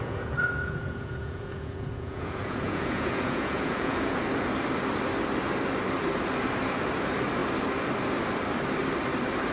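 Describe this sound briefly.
Steady rushing-water sound of a stream, played as the exhibition's nature soundscape.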